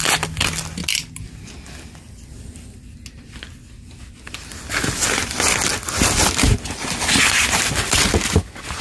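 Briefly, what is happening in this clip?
White foam packing wrap crinkling and tearing as it is handled and pulled open.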